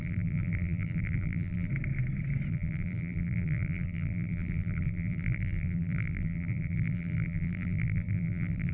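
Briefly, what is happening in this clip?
Steady loud rumble of wind and movement noise on the microphone of a camera travelling fast along a riverbank, with light clicking and rattling throughout.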